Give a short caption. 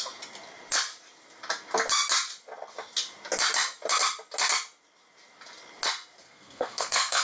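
Pneumatic brad nailer firing into wooden trim at the base of cabinets: many sharp pops in irregular clusters, sometimes several in quick succession.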